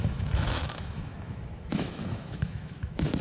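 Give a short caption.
Aerial firework shells bursting.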